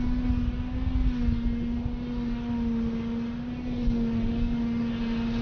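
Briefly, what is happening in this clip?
Claas Jaguar 940 forage harvester chopping grass: a loud, steady machine drone whose pitch sags several times and recovers as the crop load on the engine and chopper changes.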